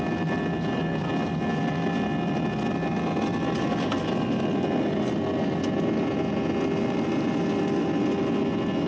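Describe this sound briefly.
Jet airliner cabin noise while taxiing, heard from inside the cabin: a steady engine hum with several steady whining tones over it, even in level throughout.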